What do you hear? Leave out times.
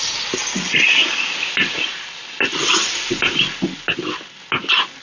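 Wooden spatula knocking and scraping against a wok as braised pork belly pieces and their sauce are scraped out onto a plate, with hot oil sizzling in the pan.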